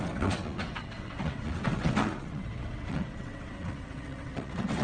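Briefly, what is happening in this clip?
Automated side-loader garbage truck running while its hydraulic arm grabs, lifts and tips a recycling cart into the hopper, with repeated clunks and knocks from the arm and cart. The diesel engine keeps a steady hum underneath.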